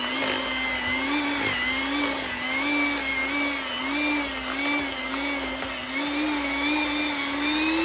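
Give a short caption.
Electric hand mixer beating softened cream cheese and vanilla in a bowl.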